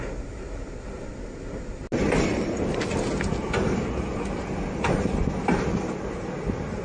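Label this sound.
diesel locomotive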